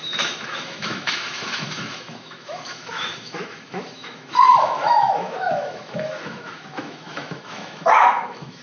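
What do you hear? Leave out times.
German Shepherd puppies barking and yipping in play-guarding.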